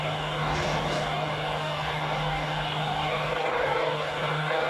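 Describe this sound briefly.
Homemade DC motor built from screws, running on a 12 V battery.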